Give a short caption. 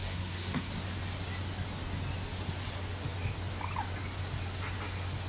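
Steady outdoor background: a low hum under a hiss, with a thin high whine that comes and goes.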